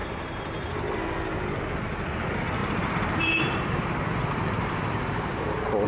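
Steady outdoor road-traffic and wind noise, growing a little louder after about a second, with a short high-pitched toot, such as a vehicle horn, about three seconds in.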